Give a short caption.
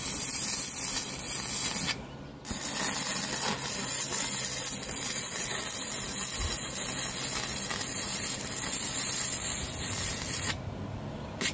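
Electric arc welding on steel channel: the steady crackling sizzle of the arc in long runs.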